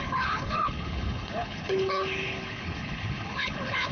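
A single steady horn toot, under a second long, sounds about two seconds in, with high-pitched children's voices before and after it.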